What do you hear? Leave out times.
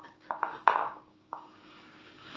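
Heavy work boots knocking and scuffing against a wooden boot jack and the floor as a boot is levered off in the jack's fork: irregular knocks and scrapes, some with a short rasping scrape.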